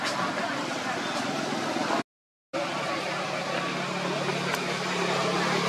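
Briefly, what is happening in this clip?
A motor vehicle passing by.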